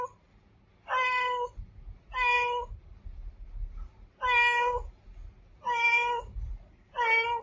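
A cream-and-white domestic cat meowing repeatedly: six clear, drawn-out meows, each about half a second long, coming at a steady pace of roughly one a second.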